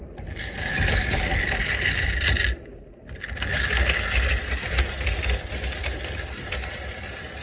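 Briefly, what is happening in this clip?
Lima CRICK clockwork toy locomotive's mostly plastic spring motor whirring as it runs around the track pulling its cars, struggling with the load.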